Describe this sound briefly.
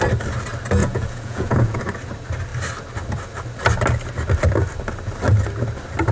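Irregular clicks, taps and light metallic knocks of hands handling wires and parts inside an old tube record player's chassis, over a steady low hum.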